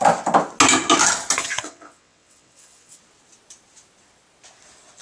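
A quick clatter of hard knocks and rattles lasting about two seconds, then a few faint scattered ticks.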